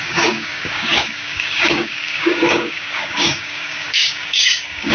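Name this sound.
wok stir-frying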